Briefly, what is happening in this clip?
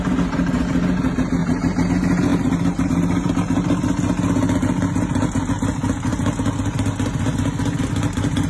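Ducati 1299 Panigale Superleggera's Superquadro V-twin idling through its Akrapovič exhaust just after start-up.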